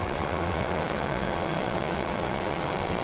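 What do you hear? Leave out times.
Twin-engine Airbus A320-family jet airliner taking off, its engines at takeoff thrust giving a steady, loud noise as it rolls down the runway and climbs away.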